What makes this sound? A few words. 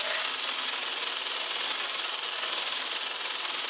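stick blender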